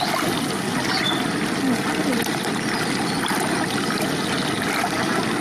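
Hands splashing and sloshing in shallow, muddy field water. There is a sharp splash right at the start, then scattered small splashes and trickles, with faint voices in the background.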